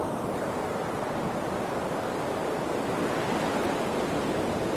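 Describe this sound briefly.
Pacific surf breaking on a sandy beach: a continuous rushing wash of waves that swells and eases as each wave breaks.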